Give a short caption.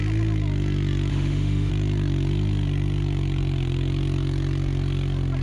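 A vehicle engine running steadily at a low, even idle.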